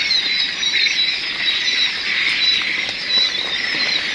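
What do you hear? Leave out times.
A large flock of young Japanese hybrid quail chicks peeping without pause, many high chirps overlapping into a dense chatter.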